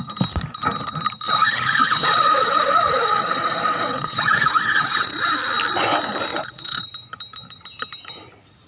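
Spinning reel being cranked to wind in line: a whirring gear sound for several seconds, then a fast run of clicks near the end. A steady high insect drone runs underneath.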